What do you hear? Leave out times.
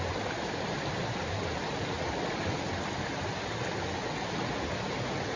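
Steady outdoor background hiss, even throughout with no distinct sounds standing out.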